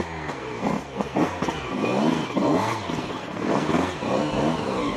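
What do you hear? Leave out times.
2004 Honda CR125R's 125 cc two-stroke single-cylinder engine with a full Pro Circuit exhaust.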